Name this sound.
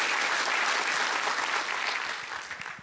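audience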